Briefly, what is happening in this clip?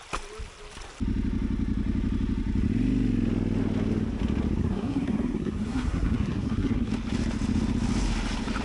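Adventure motorcycle engine running loud and steady.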